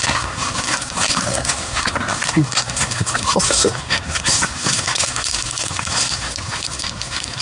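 A Yorkiepoo puppy and another small dog play-wrestling on wood-chip mulch: panting, a few short vocal sounds from the dogs about two and a half to three and a half seconds in, and steady scuffling and crunching of the chips under their paws and bodies.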